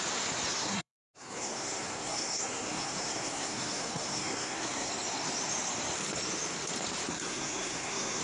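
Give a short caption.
Steady rushing of a stream.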